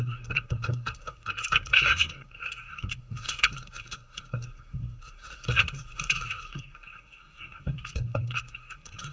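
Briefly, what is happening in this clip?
Galahs feeding from a seed bowl close to the microphone: dense runs of sharp clicks, taps and scrapes as their beaks pick and crack seed against the bowl, with dull knocks and thuds where the birds bump the camera.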